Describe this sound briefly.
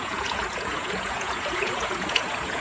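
Shallow, clear freshwater stream running over rocks and gravel: a steady rushing of water.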